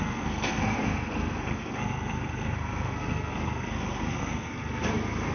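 Diesel engine of an Escorts pick-and-carry mobile crane running steadily.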